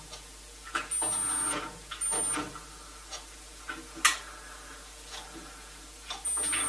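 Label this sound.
lathe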